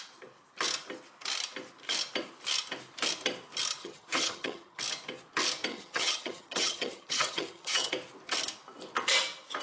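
Socket ratchet clicking in quick back-and-forth strokes, about three clicks a second, as it turns out a loosened bolt on a car's front brake assembly.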